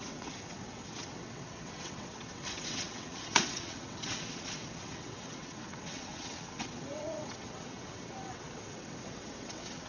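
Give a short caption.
Insects droning in the forest.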